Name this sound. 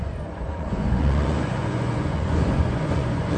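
truck engine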